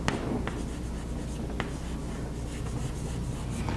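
Chalk writing on a chalkboard: faint scratching of the chalk with a few sharp taps as it strikes the board, over a steady low hum.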